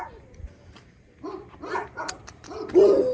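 Several short animal calls in scattered bursts.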